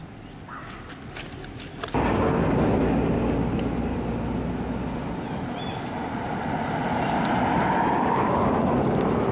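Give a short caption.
A vehicle passing on the road.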